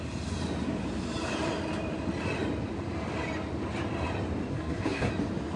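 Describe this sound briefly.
Double-stack intermodal freight cars rolling past at close range: a steady rumble of steel wheels clicking over rail joints, with short high squeals from the wheels.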